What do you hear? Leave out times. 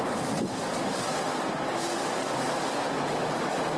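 Electric train car heard from inside while pulling out of a station: a steady running rumble with occasional sharp wheel clicks over rail joints and a faint motor whine that climbs in pitch as the train gathers speed.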